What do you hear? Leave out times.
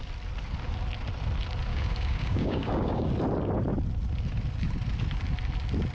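Wind buffeting the microphone of a camera on a moving bicycle: a loud, low rumble that surges several times.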